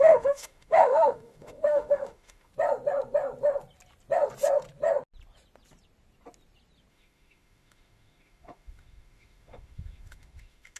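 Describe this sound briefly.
A hatchet chopping kindling on a wooden stump, four sharp strokes.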